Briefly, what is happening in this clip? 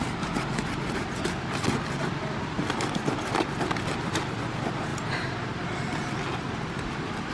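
A knife slicing through the knobbly rind of a whole jackfruit and the fruit being pried open by hand, heard as scattered sharp clicks and crackles over a steady background hiss.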